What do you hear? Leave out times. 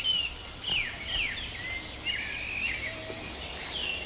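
Rainforest ambience.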